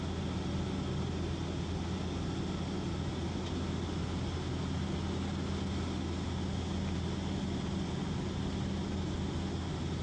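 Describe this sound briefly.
Turboprop airliner's engines and propellers droning steadily, heard from inside the cabin: a loud, even low hum holding one pitch, under a steady rush of air.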